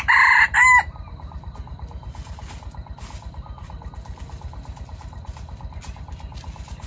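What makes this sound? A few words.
rooster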